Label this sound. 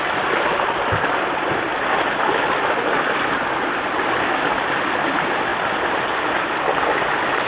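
waterslide water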